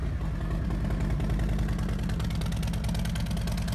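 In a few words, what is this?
motorcycle exhaust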